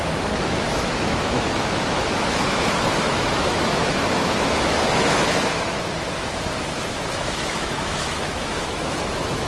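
Ocean surf breaking and washing up over the sand. One wave swells to the loudest point a little past halfway, then the wash eases off.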